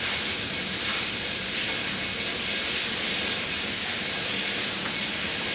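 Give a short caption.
A steady, even hiss with a faint low hum underneath, unchanging throughout, with no distinct knocks or voices.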